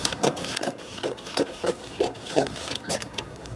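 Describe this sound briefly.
Scissors cutting a craft-paper template: a long run of sharp snips with paper rustling.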